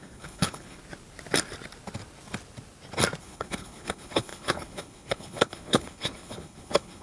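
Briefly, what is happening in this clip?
Ka-Bar straight-edge knife shaving feather curls off a wooden stick.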